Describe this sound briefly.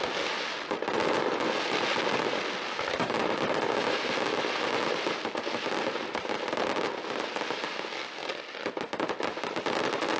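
Fireworks barrage.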